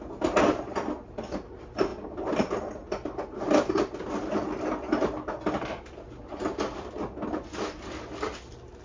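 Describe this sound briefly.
Rummaging through hard plastic parts and objects on a desk: irregular clattering, knocking and shuffling as things are picked up, moved and set down.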